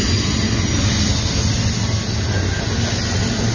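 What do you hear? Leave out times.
Norfolk Southern double-stack intermodal freight train passing close by: the steady rumble and rattle of container well cars rolling over the rails.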